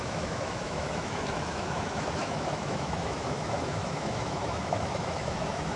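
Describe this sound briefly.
Mountain stream running over small rocky cascades.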